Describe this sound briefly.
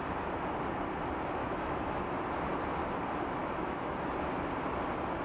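Steady cabin noise of an Airbus A330 in flight: a dense, even rush of airflow and engine noise with no change in level.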